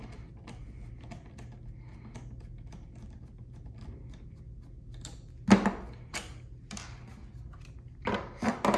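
Phillips screwdriver backing out the screws of a shotgun's factory butt pad: a run of faint small clicks and creaks. About five and a half seconds in and again near the end come a few sharp knocks and clatters as the screwdriver and parts are set down on the workbench.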